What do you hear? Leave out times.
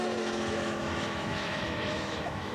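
The 250cc Moki five-cylinder radial engine of a large-scale RC P-47 Razorback, turning a four-bladed propeller, running in flight.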